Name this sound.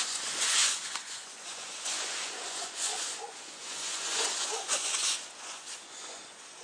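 breathing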